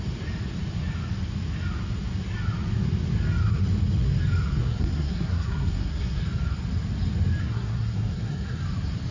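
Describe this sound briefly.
Outdoor dusk ambience: insects chirring steadily and faintly over a low rumble.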